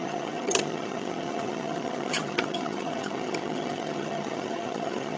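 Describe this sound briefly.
A few light clicks of wooden chopsticks and a wooden spoon against a ceramic plate as noodles are served.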